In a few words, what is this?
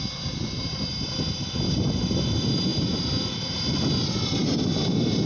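model helicopter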